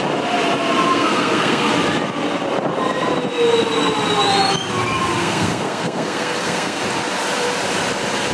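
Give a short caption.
A Metro Trains Melbourne X'trapolis electric suburban train moving along the station platform.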